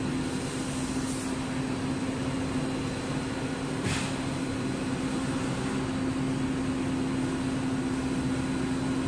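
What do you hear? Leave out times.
HIPS refrigerator-sheet extrusion line running: a steady mechanical drone with a constant low hum and faint high whines.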